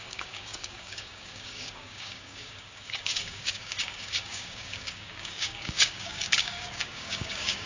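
Dog eating rice out of a styrofoam takeout box: soft irregular clicks and smacks of chewing and of the muzzle working against the foam container, getting busier about two and a half seconds in.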